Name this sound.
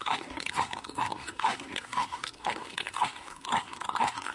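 chewing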